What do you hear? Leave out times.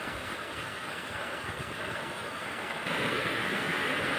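Steady rush of floodwater and torrential rain, with water streaming down stone steps and walls.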